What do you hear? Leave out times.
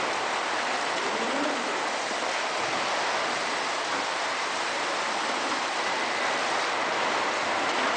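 Steady machine noise of a robotic palletizing line, with robot palletizers and roller conveyors running, and a faint steady whine over a dense, even rumble.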